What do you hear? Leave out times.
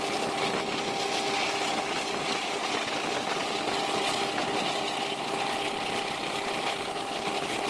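CP 1900-class diesel-electric locomotive running along the line: its V16 diesel engine gives a steady drone with a constant whine, over the noise of wheels on rail and passing air.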